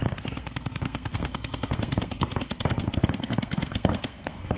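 Paintball markers firing in rapid strings, sharp shots coming about ten or more a second. The fire thins out about four seconds in.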